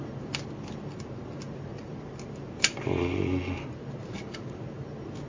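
Light clicks and snaps of a clear plastic light-up Christmas tree star being pried apart by hand: a few scattered clicks, the sharpest just before three seconds in, followed by a brief pitched sound lasting under a second.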